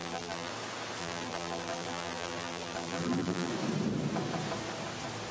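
Steady pouring rain, with a rumble of thunder swelling about three seconds in and dying away over a second or two.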